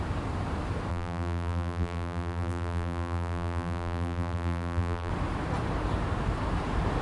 The Stile, Highfield, Southampton, UK - 008 Road noise, footsteps, voices
8 January 2017, 21:37